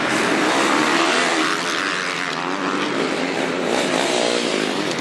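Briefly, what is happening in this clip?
Motocross bike engines revving, their pitch rising and falling over and over as riders accelerate through the corners. Several bikes are heard at once.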